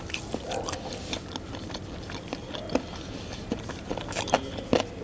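A man chewing a mouthful of fried chicken lollipop coated in garlic chutney, with irregular small clicks and smacks of the mouth.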